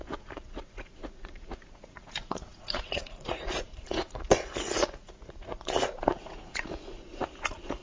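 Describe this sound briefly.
Crunching and chewing of raw, shell-on shrimp marinated in spicy sauce, with many short, sharp crunches.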